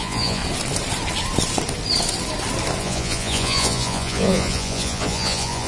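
Footsteps of a group walking slowly on a street, with a bird repeating a short, high, falling call about every second and a half, four times.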